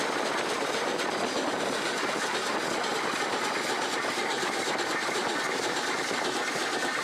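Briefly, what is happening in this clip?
Pere Marquette 1225, a 2-8-4 Berkshire steam locomotive, passing close by at speed and working hard.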